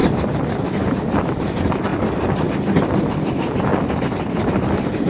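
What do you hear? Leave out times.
Steam-hauled passenger train running along, heard from an open carriage window: a steady rumble and clatter of the carriage wheels on the rails, with GWR Modified Hall 4-6-0 No. 6990 Witherslack Hall working at the head of the train.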